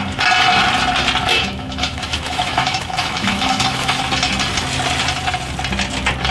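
Glowing charcoal tipped into a steel fire bowl: lumps clinking and clattering as they tumble over one another. There are sharp knocks about a second and one and a half seconds in, then a dense rattle that tails off near the end.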